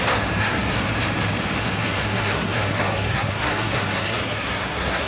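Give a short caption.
A train running past at close range: a steady loud rumble of rolling wagons with the wheels clacking over rail joints.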